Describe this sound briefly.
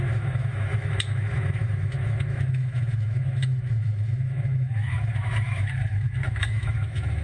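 Rally car engine heard from inside the cabin, running hard at high revs through a special stage.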